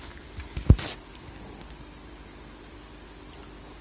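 A single knock about a second in, followed by a short rustle, then quiet room tone with one faint tick near the end.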